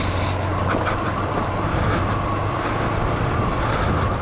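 2005 Kawasaki ER-5's 500 cc parallel-twin engine running steadily at low road speed, about 23 mph, with wind noise, heard through a microphone inside the rider's full-face helmet. A few faint clicks are heard over it.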